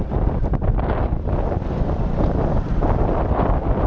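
Wind buffeting the microphone: a loud, uneven rumble heaviest in the low end, with no clear pitch.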